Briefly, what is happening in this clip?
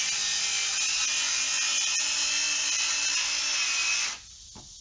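Cordless power saw ripping a 2x6 board lengthwise.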